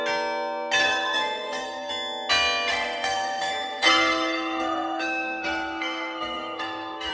Beffroi de Bergues - Département du Nord
Maître carillonneur : Mr Jacques Martel
France métropolitaine, France, 13 June 2020, 11:00